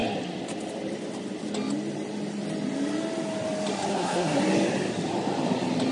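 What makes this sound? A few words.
road traffic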